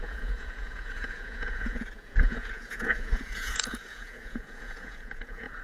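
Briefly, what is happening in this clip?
Ice skate blades scraping and carving on a downhill ice track, heard close up from a camera worn by the skater at speed, with a steady low rumble of wind on the microphone. A few short, sharp knocks stand out.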